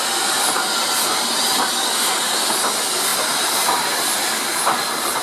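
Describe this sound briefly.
Steam hissing steadily from GNR N2 0-6-2T tank locomotive No. 1744.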